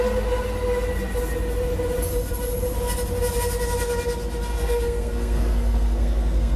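Bi-level passenger cars rolling past with a low rumble and a steady ringing wheel squeal. About five seconds in, the trailing diesel locomotive passes and the rumble grows louder with a rhythmic throb.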